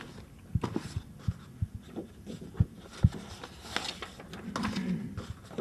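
Papers and books being handled and shuffled on a table: scattered light knocks and clicks with rustling, and a short low murmur about four and a half seconds in.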